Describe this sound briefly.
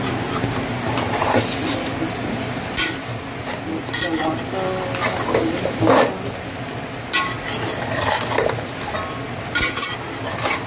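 Metal ladle scraping and clinking against the sides of an aluminium pot as chicken pieces are stirred, with frying sizzle underneath.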